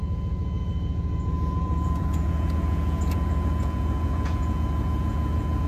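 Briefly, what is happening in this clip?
Old GM pickup plow truck's engine idling steadily, heard from inside the cab, with a thin steady high-pitched whine over the low rumble.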